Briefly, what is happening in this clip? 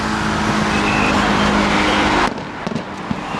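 Aerial fireworks going off: scattered sharp pops and bangs over a constant noisy rumble.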